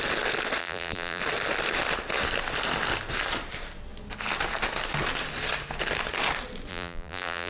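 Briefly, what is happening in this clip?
Packaging crinkling and rustling as a delivery of nail supplies is unpacked by hand, in a long run of handling broken by a few short pauses.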